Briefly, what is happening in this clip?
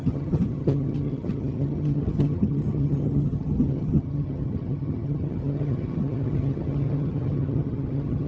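A train running on the rails with a steady rumble.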